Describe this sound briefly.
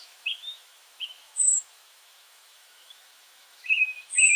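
Birds chirping and calling.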